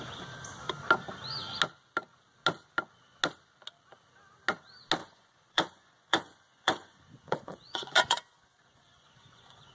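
Claw hammer striking a screwdriver set against the steel housing of a microwave magnetron to break it open: about eighteen sharp metallic strikes, roughly two a second, some with a short ring, quickening into a rapid cluster about seven and a half seconds in, then stopping.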